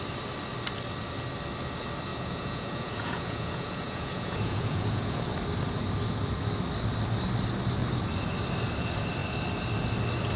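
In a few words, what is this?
background rumble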